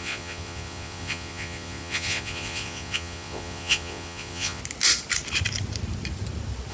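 Plastic butterfly-shaped craft lever punch cutting glitter paper: light clicks of handling, then one sharp loud snap about four and a half seconds in as the punch cuts through, followed by a couple of smaller clicks and a soft rustle. One more light click near the end.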